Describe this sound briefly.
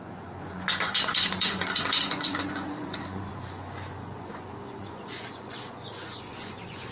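Spray-on bed liner being sprayed onto a truck's lower body panels.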